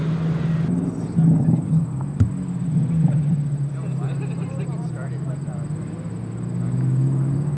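Car engines running at low revs, a steady low drone whose pitch wavers, with a sharp click about two and a half seconds in.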